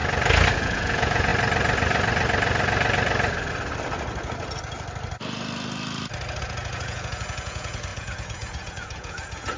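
Engine idling with a steady, fast even pulse. It drops in loudness about three and a half seconds in.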